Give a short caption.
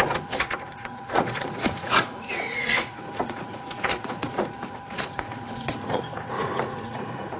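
A bunch of keys jingling and clicking in a door lock as they are tried one after another, a quick irregular run of small metallic clicks and rattles; none of the keys fits the lock.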